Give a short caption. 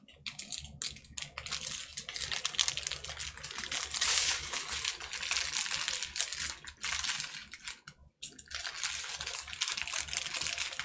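Bags of diamond-painting resin drills being handled and rolled up: a dense, continuous rattle of tiny clicks with plastic crinkling.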